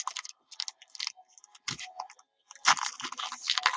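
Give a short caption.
Foil trading-card pack being torn open and its wrapper crinkled, with the cards inside sliding and clicking against each other.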